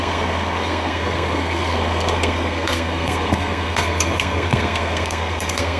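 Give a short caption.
Steady rushing of a small river flowing.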